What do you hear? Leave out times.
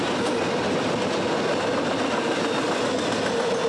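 Intermodal freight train rolling past.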